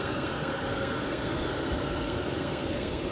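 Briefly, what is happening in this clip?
Electric side-channel air blower for pond aeration running.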